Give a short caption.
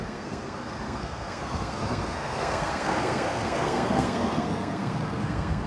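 Outdoor street noise.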